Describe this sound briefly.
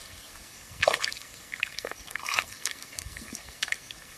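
Bare hands splashing and squelching through shallow muddy water, groping in the mud for fish: irregular wet slaps and sloshes, a few louder splashes among softer dribbles.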